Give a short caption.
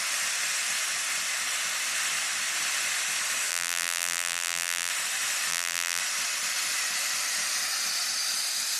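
Stationary steam engine running under steam: a loud, steady hiss of escaping steam with the engine's fast, even exhaust beat running through it.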